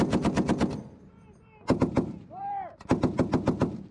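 M2 .50-calibre heavy machine guns firing in short bursts: a rapid burst of about eight rounds, two more shots about two seconds in, then another burst of about eight rounds.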